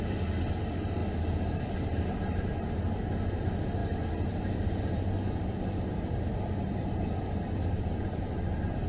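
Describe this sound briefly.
Steady low diesel engine rumble of a tugboat pushing a large barge past, with no change in level or pitch.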